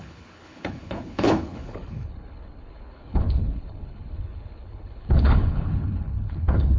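Diving springboard banging as a diver bounces on it and springs off: a series of heavy thuds spread over several seconds, with a low rumble between them.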